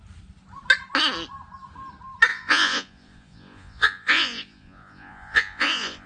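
A man imitating a tokay gecko's call with his voice, his hand cupped over his mouth: four two-part calls about one and a half seconds apart, starting about a second in, each a sharp click followed by a short call that falls in pitch.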